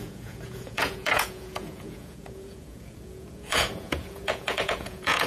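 Push-button switches on the front panel of a vintage Philips RH707 receiver clicking as they are pressed: a dozen or so sharp clicks in irregular groups, the loudest a little past the middle.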